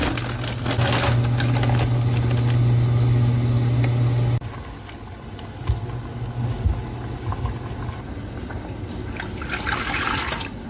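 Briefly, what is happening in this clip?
Kitchen sounds at an induction hob.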